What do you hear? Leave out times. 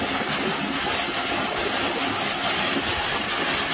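Truck-mounted rumble strip milling machine cutting centerline rumble-strip grooves into fresh asphalt: the rotating milling drum chewing through the pavement over the running diesel engine of the truck, a loud continuous noise with a steady droning tone.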